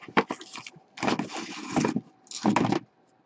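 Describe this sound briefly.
Cardboard shipping case being opened and unpacked: a run of scraping, rustling strokes as the flaps are pushed back and the shrink-wrapped boxes are slid out against the cardboard.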